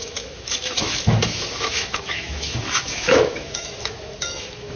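Steel machine shafts and metal parts clinking and knocking against each other as they are handled, a few separate knocks with the loudest about three seconds in.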